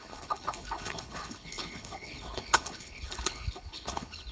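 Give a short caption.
Domestic chickens clucking, among scattered short clicks and crunches.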